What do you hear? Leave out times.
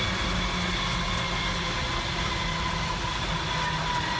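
1967 Kaiser Jeep M715's Tornado overhead-cam straight-six running as the truck drives along, heard from inside the cab.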